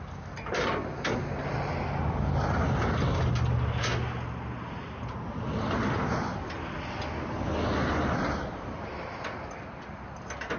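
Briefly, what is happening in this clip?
Highway traffic passing, several vehicles rising and fading one after another, two of them heavy trucks with a low engine hum. Between the pass-bys, metal tow chains clink and rattle as they are handled at the flatbed deck.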